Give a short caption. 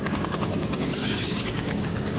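Aircraft engines running with rapid machine-gun fire over them.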